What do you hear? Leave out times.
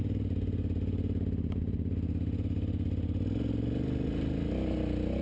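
KTM 950 Adventure's V-twin engine running as the motorcycle rides a rocky dirt track, its pitch rising and falling with the throttle several times. There are occasional clattering knocks from the bike going over stones.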